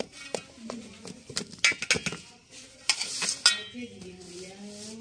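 A knife cutting a pizza in a round steel pan, its blade scraping and clicking against the metal in a quick run of sharp strokes. A person's voice comes in near the end.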